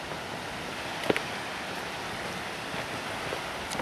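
Steady wash of sea surf and wind on an open coast, with a few footsteps on a gravel path; one step, about a third of the way in, is sharper than the rest.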